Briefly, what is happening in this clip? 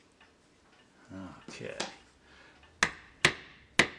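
Five sharp hammer taps on upholstery tacks being driven through burlap into a cedar board.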